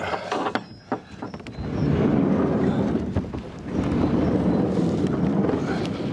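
Latch and handle clicks on a large wooden barn door, then a long rough scrape as the heavy door is dragged open, easing briefly about three and a half seconds in before going on.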